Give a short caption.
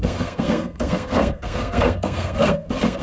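Small propane grill burning at high flame to burn off old grease, a low steady rumble.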